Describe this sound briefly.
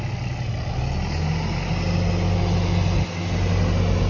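Escorts Digmax backhoe loader's diesel engine running, its note and load shifting as the loader arm and bucket work the soil.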